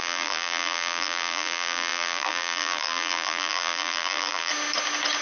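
Light, irregular clicks and ticks of a hand screwdriver and small metal parts being worked on a stepper motor driver board. The clicks come more often in the last couple of seconds, over a faint steady hum.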